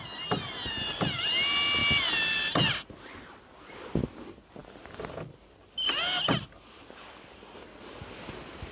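A mechanical creaking squeal with a few sharp clicks over the first three seconds, then a shorter squeak about six seconds in.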